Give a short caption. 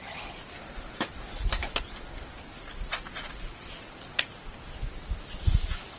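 Kraft cardstock being handled and pressed flat by hand.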